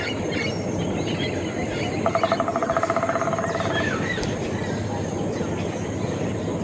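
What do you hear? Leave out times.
Tropical forest ambience.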